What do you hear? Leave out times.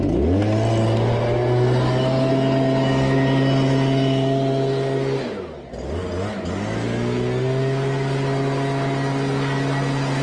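Stihl hand-held leaf blower running at full throttle with a steady high pitch.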